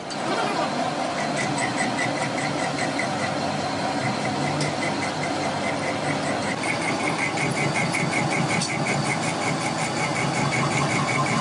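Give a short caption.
Metal lathe running as a cutting tool turns down a steel truck trunnion shaft.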